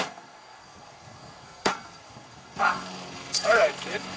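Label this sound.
thrown knife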